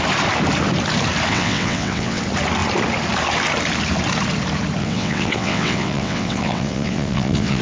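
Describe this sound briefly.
Boat engine running with a steady low hum, with water splashing in repeated short surges.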